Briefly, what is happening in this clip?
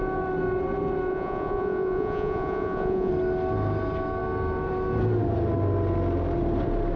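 Hydraulic mulcher head on an ASV compact track loader running at full speed: a steady high whine from the spinning drum over the loader's engine.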